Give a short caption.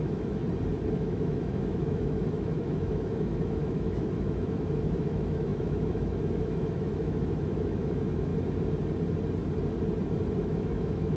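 Airbus A320 cabin noise in flight: a steady, low rumble of engines and airflow heard from inside the passenger cabin.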